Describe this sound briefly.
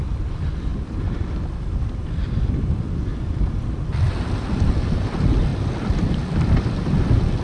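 Wind buffeting the microphone of a bike-mounted action camera on a moving bicycle, a loud, steady low rumble.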